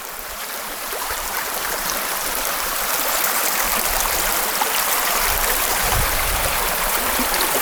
Soundscapes > Nature
Fern Canyon Babbling Brook in the Redwoods 2
A peaceful brook stream in the Redwoods National Park , Fern Canyon , California recorded on a Tascam D-05 field recorder
Stream, rushing, Brook, Natural, River, drip, Water, slosh, Nature, splash, Environment, Redwood, Roomtone, Redwoods, Canyon, Ambience